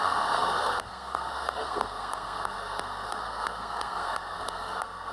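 Audience applauding. About a second in, the applause thins to a few lone claps, about three a second, which slowly fade.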